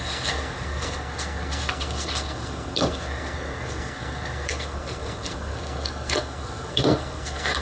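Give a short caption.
Chipboard and paper being handled and pressed by hand: scattered sharp clicks and taps.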